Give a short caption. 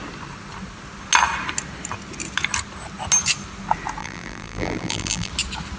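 Steel parts of a multi-plate all-wheel-drive coupling clinking against each other and against a tool as they are pried up and handled.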